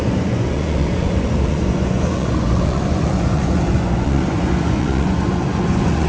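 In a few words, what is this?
backhoe loader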